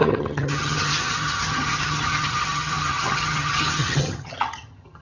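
Water running from a tap, turned on suddenly and shut off after about four and a half seconds, with a dull knock early on and a louder one shortly before it stops.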